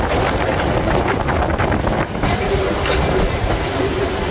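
Passenger train running at speed, heard from its open doorway: a steady rumble of wheels on rails with irregular clicks over the rail joints, and a faint steady tone in the second half.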